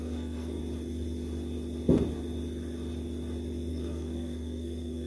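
Steady low electrical hum of room tone, broken once about one and a half seconds in by a short, low sound.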